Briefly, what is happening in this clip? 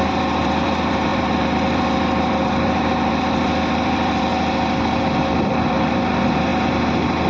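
A 120 hp truck diesel engine running steadily under load, driving a vertical turbine borewell pump through a PTO shaft.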